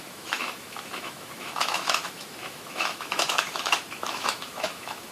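Irregular crisp crackles of a tortilla chip being crunched in the mouth, mixed with the crinkling of the foil chip bag being handled.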